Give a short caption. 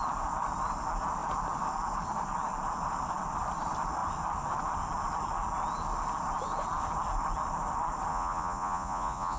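Continuous rainforest chorus of insects and frogs: a steady high insect buzz over a dense, unbroken mass of mid-pitched calls, with small chirps dotted through it.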